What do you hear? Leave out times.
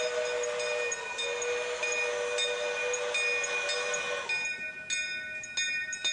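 Narrow-gauge steam locomotive. A steady chord of high tones sounds throughout.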